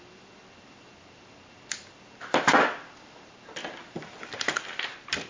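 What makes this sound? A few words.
hand tools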